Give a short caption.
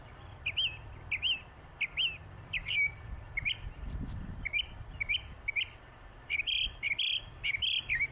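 Northern mockingbird singing: a string of varied phrases, each a quick run of repeated notes.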